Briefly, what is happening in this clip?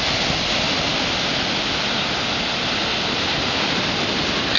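Heavy high-tide surf breaking on a sandy beach: a steady, unbroken rush of waves and foam, with wind buffeting the microphone.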